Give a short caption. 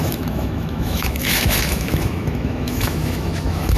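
Clear plastic stretch wrap being pulled and unwound from a bicycle, crinkling and rustling in irregular bursts, with a few sharp knocks of handling.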